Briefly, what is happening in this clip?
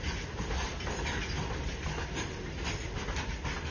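Steel BOXN open freight wagons of a goods train rolling past close by.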